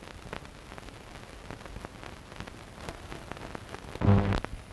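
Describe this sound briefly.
Steady faint hiss with scattered crackles and clicks, the noise floor of a silent archive film transfer.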